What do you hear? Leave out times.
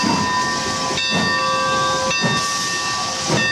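AT&SF 3751, a 4-8-4 steam locomotive, passing slowly with steam hissing.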